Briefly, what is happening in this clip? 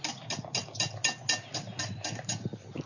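Wire whisk beating a liquid batter in a glass bowl, the wires clinking against the glass in a quick, rhythmic run of taps. Birds chirp in the background.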